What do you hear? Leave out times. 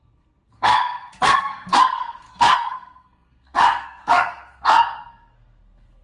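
Shih Tzu barking in three bursts: four barks in quick succession, a pause, three more.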